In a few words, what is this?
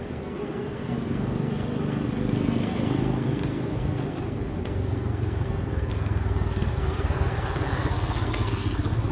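vehicle engine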